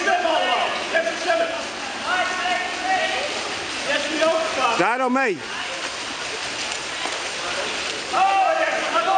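Voices shouting and calling in an echoing indoor pool hall, over a steady hiss of splashing water. About five seconds in, one loud, drawn-out yell rises and falls in pitch.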